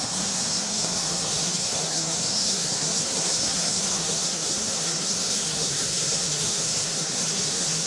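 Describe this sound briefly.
Flame burners under a slow-moving rail wagon heating the rails: a steady rushing of flame over the low rumble of the wagon on the track.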